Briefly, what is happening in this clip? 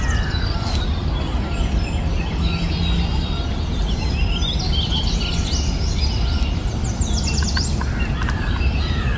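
Several small birds chirping and trilling in short phrases over a steady low rumble of outdoor background noise.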